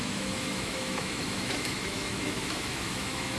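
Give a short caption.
Steady hum of a Boeing 777-300ER airliner cabin.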